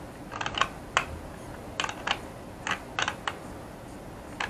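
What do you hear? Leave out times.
Irregular sharp clicks and taps of a small metal wrench working the nut of a brass antenna connector in a plastic remote-controller shell, as the connector is tightened in place. The clicks come in uneven clusters.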